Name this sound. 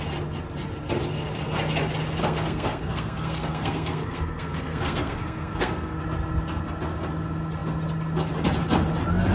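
truck engine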